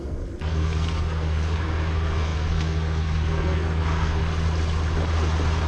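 Small outboard motor on a boat out on the river, a steady low drone that comes in abruptly under half a second in, with wind noise on the microphone.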